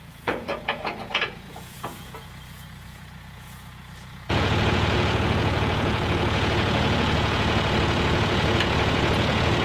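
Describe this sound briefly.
Sharp metal clanks and bangs, singly and in quick clusters, as the corn head of an old forage harvester is pulled and levered off, over a steady engine idling in the background.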